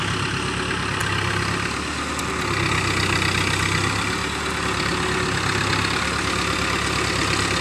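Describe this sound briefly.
New Holland Dabung 85 HP tractor's diesel engine running steadily as it pulls a trolley loaded with sugarcane, growing louder as the tractor comes closer.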